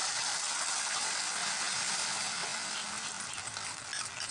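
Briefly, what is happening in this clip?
Beaten egg frying in hot oil in a wok: a loud sizzle that slowly settles.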